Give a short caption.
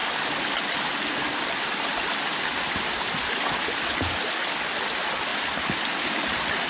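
Small mountain stream rushing and splashing over stones, with a few faint knocks.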